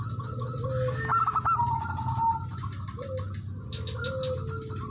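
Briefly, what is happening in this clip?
Male zebra dove calling over and over to a rival.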